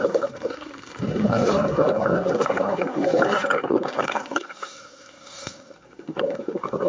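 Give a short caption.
Heard underwater: a scuba diver's breathing.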